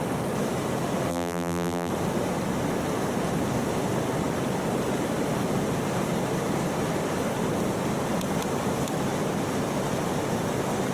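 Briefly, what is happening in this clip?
Fast mountain river running close by: a steady, unbroken rush of water.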